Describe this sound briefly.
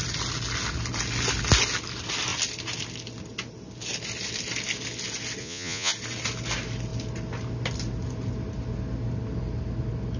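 A steady low hum with scattered sharp clicks and light knocks through it.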